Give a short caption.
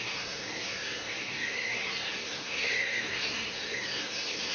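Forest ambience: many birds calling at once over a steady background hiss, short whistled calls overlapping without pause, many sliding up or down in pitch, mixed with higher, brief trills. A few calls stand out louder now and then.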